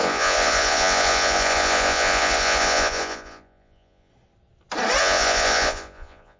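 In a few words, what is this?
mower engine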